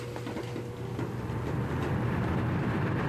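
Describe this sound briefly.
Lasko Cyclone fan switched on at its low setting.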